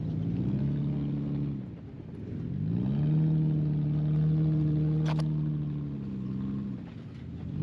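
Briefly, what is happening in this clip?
Jeep engine revving in three pulls.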